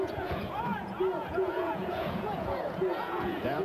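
Arena sound from a basketball game: a ball dribbling on the court and many short rising-and-falling squeaks of sneakers on hardwood, over crowd noise.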